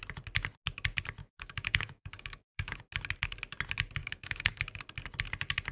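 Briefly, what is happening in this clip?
Typing on a Bakeneko60 aluminium 60% mechanical keyboard with Korbs linear switches, cherry-profile PBT keycaps and EVA foam inside.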